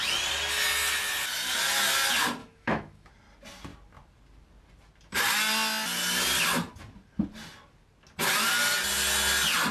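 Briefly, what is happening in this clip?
Circular saw with its blade set shallow cutting a curve in marine-grade plywood in short runs.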